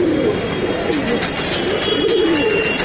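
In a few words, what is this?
pigeon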